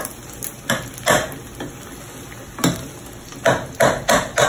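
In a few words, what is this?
spoon on pan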